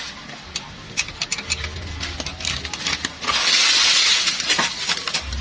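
Small metal clicks and clinks of a wrench working the rocker-arm adjuster locknut on a motorcycle's cylinder head while the valve tappet clearance is set, with a brief rustling burst about three and a half seconds in.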